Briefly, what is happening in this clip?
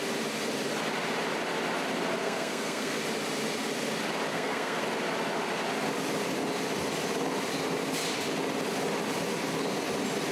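Industrial machinery running with a steady mechanical din.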